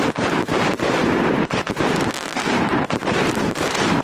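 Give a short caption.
Chain-fused Thor Thrud 16-shot, 30 mm firework cakes firing.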